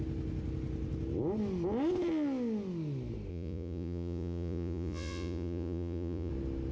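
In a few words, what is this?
motorcycle engine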